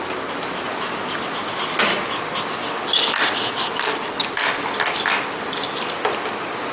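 Small Shih Tzu–Pomeranian mix dog playing with a plastic toy bone on a tiled floor: a scatter of short clicks and knocks from about two seconds in until about six seconds in.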